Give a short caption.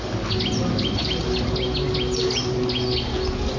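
A busy chorus of small birds chirping, many short high chirps overlapping without pause, over a faint steady hum.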